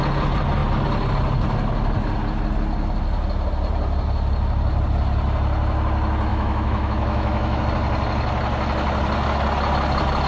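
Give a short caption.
Diesel engine of a 2006 Sterling LT8500 plow truck idling steadily.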